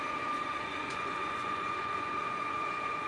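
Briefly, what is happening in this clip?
Zubal AP 250 centre lathe running, a steady high whine over a mechanical rattle and hum, with two sharp clicks.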